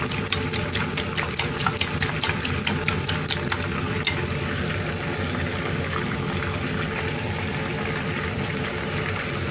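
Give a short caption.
Chopsticks beating egg in a stainless steel bowl.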